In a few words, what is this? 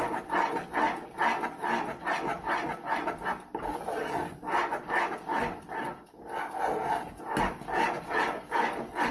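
spoon stirring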